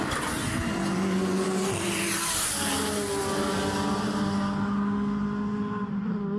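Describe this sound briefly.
Nissan S14 with a swapped-in Toyota 2JZ straight-six, revving hard on track.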